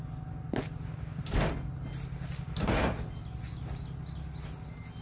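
A few dull knocks and thumps over a steady low rumble, the loudest about two and a half seconds in, followed by a quick run of faint high chirps.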